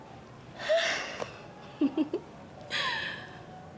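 A woman's loud breathy exhalations, like sighs or gasps: one about a second in and another about three seconds in, with a few short voiced sounds between them.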